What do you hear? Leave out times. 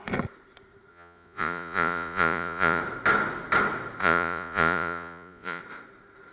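MIG welder stitch-welding the steel upper windshield channel of a 1955 Ford F100 cab.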